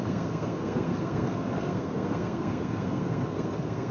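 Steady cabin rumble of a Boeing 777-200ER rolling on the ground: its Rolls-Royce Trent engines running and its wheels rumbling over the pavement, heard from inside the cabin over the wing, with a faint steady hum.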